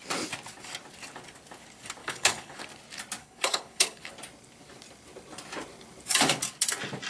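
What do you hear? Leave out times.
A screwdriver and hands working the sheet-metal hard-drive cage of an old desktop PC case: irregular metallic clicks and knocks as the drive casing is unscrewed and worked loose.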